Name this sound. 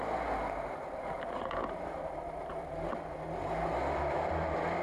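engine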